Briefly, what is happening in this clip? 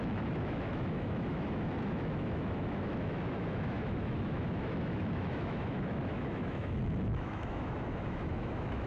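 Loud, steady wind rush on the microphone from a moving vehicle, mixed with road and engine noise.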